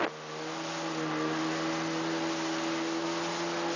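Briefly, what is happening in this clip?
Jet ski engine running steadily at speed, an even drone.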